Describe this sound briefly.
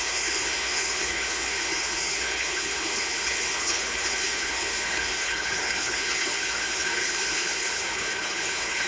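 Dumore No. 44 tool post grinder running steadily on a lathe, its fine-grit wheel grinding the crankpin journal of a Sea-Doo 4-TEC crankshaft as the crank turns. This is a light regrind of a scored journal, taking it down to a half-millimetre undersize.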